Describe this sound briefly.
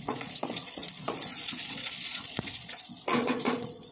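Crushed garlic cloves frying in hot oil in a kadai with a mustard seed, urad dal and cumin tempering: a steady sizzle with fine crackling pops, stirred with a wooden spatula.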